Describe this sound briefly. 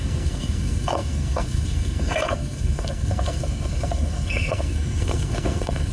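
Scattered light clicks, taps and scrapes of hands handling plastic engine-bay parts and hoses while a new oil filter is being fitted, over a steady low hum.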